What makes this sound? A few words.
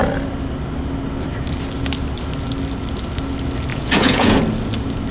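roar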